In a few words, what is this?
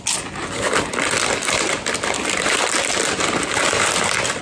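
snack bag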